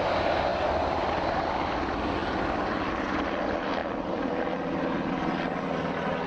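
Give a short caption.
Boeing 737-800 airliner's CFM56 turbofan engines heard during its landing: a loud, steady jet roar with whining tones that slowly fall in pitch as the plane moves away down the runway.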